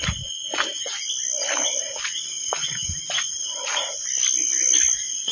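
Crickets trilling steadily at night, with footsteps scuffing on a dirt road about every half second.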